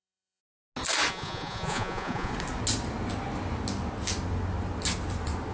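About a second of dead silence, then a short rasp as a strip of tape is pulled off, followed by faint scattered crinkles and ticks of fingers handling the thin strip of tape over quiet room tone.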